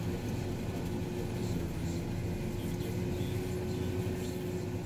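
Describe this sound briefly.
Snow groomer (snowcat) engine and tracks running steadily under way, heard from inside the cab: a continuous low drone with a thin steady whine above it.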